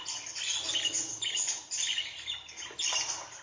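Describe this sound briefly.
Female budgerigar chattering and chirping without a break.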